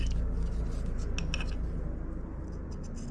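Steady low hum with a few light clicks of handling. Near the end a scratchy rubbing starts: a diamond hand lap being stroked across the carbide tip of a boring cutter to hone a small radius.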